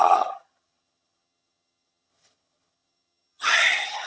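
A man's speech ends about half a second in, followed by silence. Near the end comes a man's weary, breathy sigh, an 'aiya'.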